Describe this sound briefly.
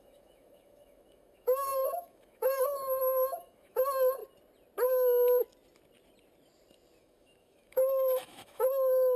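Coonhound baying on a cat's scent.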